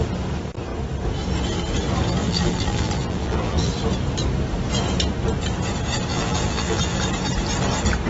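Wire whisk stirring soup in a stainless steel pot, its wires making faint, scattered clinks and scrapes against the metal.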